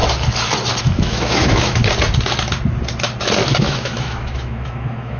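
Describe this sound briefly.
Off-camera handling noise: irregular rustling and crackling with many small clicks and a few sharper knocks.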